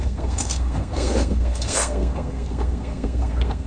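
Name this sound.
noodle slurping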